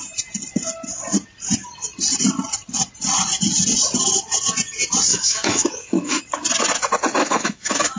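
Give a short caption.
Pencil shading on drawing paper: many short strokes that stop and start.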